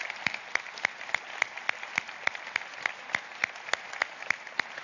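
Audience applauding, with one clapper near the microphone standing out in a steady beat of about three to four claps a second.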